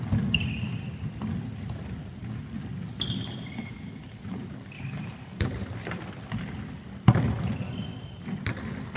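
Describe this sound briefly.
Indoor football in a large sports hall.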